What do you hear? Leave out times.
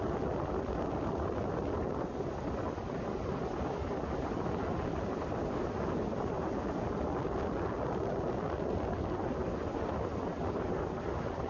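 A Sea Ray motorboat under way, its running blended with a steady rush of wind on the microphone.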